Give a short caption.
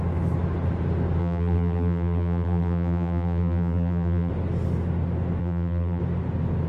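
Cabin sound of a 2015 Chrysler 200S's 3.6 L Pentastar V6 with a muffler delete, cruising steadily at highway speed around 2,000 rpm: a steady low exhaust hum with road and wind noise, mellow and without drone.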